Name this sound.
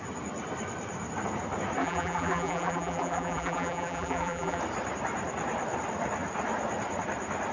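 rumble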